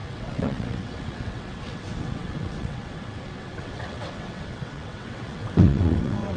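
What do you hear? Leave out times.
Steady bowling-alley hubbub with a few faint clicks.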